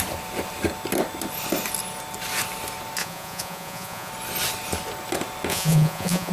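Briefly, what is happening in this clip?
Light scattered clicks, ticks and brief scrapes of a precision screwdriver turning out the tiny screws of an iPhone 5 home-button bracket, with small parts being handled.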